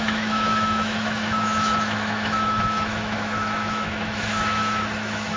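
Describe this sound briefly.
Crawler bulldozer backing up while backfilling a pit.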